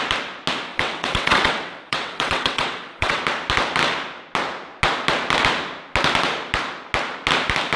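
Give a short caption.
A long string of firecrackers going off in rapid crackling volleys.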